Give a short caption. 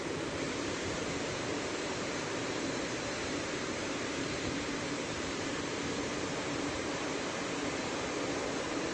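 TopWash rollover car wash dryer blowers running, a loud, steady rush of air from the gantry's top dryer nozzle blowing over the car, with a faint high whine.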